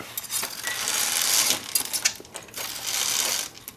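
Curtain being drawn open along its rail, the metal runners sliding and clinking in two long sweeps.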